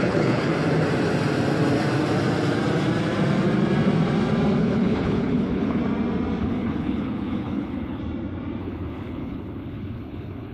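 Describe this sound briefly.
Boeing 737-800's CFM56-7B turbofan engines at takeoff thrust. The jet noise grows steadily louder as the airliner rolls and climbs toward the listener, with a high whine that slides down in pitch as it passes.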